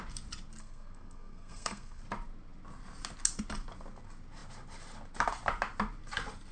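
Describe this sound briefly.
Hands sorting through cardboard card boxes in a plastic bin: scattered, irregular clicks, taps and scrapes of cardboard against cardboard and plastic, bunched in a few short flurries.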